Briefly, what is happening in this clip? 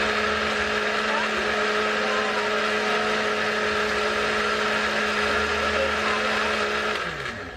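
Electric blender running at one steady speed with a motor hum, pureeing Chinese kale with coconut water.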